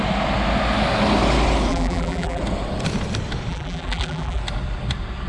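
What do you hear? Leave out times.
Riding noise of a scooter: steady wind rush over the microphone and tyre rumble on rough, cracked asphalt.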